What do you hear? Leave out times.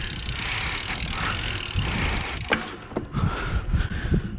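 Bicycle rolling on asphalt, heard through a helmet-mounted camera: wind rumble on the microphone and tyre noise, with a few sharp clicks and knocks from the bike.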